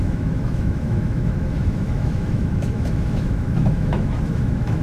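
Steady low rumble of conference-room background noise, with a few faint clicks.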